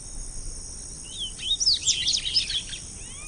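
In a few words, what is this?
seedeater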